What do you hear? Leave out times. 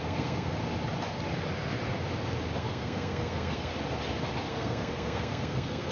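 Cabin sound inside a moving JR KiHa 40 series diesel railcar: the diesel engine runs with a steady low hum over continuous wheel and rail noise, with a few brief high-pitched squeaks along the way.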